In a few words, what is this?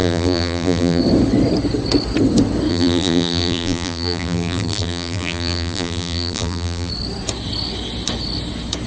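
rain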